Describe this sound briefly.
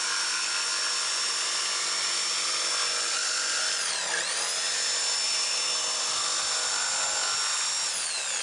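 Porter-Cable corded jigsaw trimming the edge of a wooden tabletop.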